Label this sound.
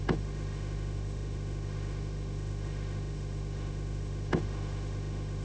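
knock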